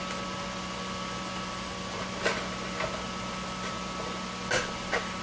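Steady electrical hum of bench equipment, with a few light clicks and taps as a hand handles the top of a bare DVD drive's metal case; the sharpest click comes about four and a half seconds in.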